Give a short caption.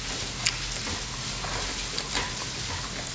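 Steady sizzling crackle of rice frying in a pan, with scattered soft clicks from chewing and from meat being pulled off a fried chicken drumstick.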